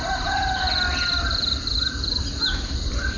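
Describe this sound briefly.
Outdoor rural ambience: birds calling on and off.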